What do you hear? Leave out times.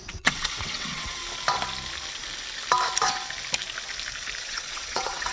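Crayfish being cleaned with a knife over bowls.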